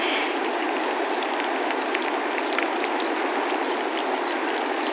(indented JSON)
{
  "title": "Greencastle Pier Rd, Kilkeel, Newry, UK - Kelp & Arctic Terns",
  "date": "2021-06-07 15:25:00",
  "description": "Recorded with a stereo pair of DPA 4060s and a Sound Devices MixPre with the tide coming in over a bed of kelp.",
  "latitude": "54.04",
  "longitude": "-6.11",
  "timezone": "Europe/London"
}